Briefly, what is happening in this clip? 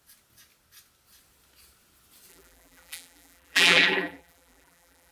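Small hand tools and steel parts being handled on a workbench.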